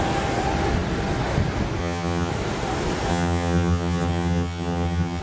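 Busy outdoor crowd ambience: a steady, uneven low rumble and hiss with faint voices of people milling about.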